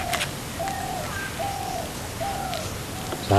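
A bird calling: a short, slightly falling note repeated about every half second. Near the very end a man's voice breaks in loudly.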